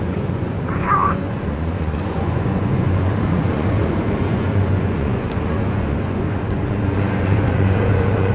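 A steady low rumble with a hum in it, with a short higher sound about a second in.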